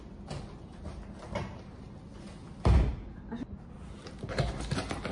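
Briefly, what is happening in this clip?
Kitchen knife cutting the packing tape on a cardboard shipping box, with tape tearing, cardboard rustling and the flaps being pulled open.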